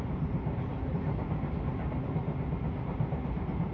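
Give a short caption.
Running noise inside a Siemens C651 metro car at speed: a steady rumble of wheels on rail. The car's wheels have flats.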